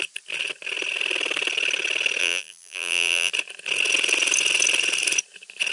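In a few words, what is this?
metal file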